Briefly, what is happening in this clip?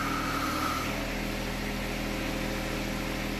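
Compact diesel tractor running steadily.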